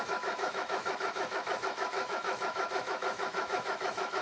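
Mercedes 300SD five-cylinder diesel cranked over on its starter without firing, for a compression test: an even, rhythmic chugging at about five compression strokes a second over the starter motor's whine.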